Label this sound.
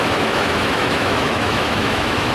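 rain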